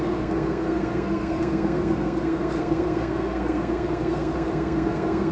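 Steady mechanical hum with one constant tone and a low rumble, with faint ticks over it. It cuts off suddenly near the end.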